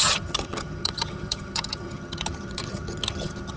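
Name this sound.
screwdriver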